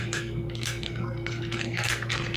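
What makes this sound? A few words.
plastic bag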